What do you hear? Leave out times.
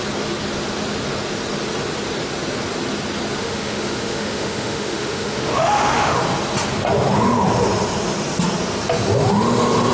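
ATC CNC router with Yaskawa servo drives.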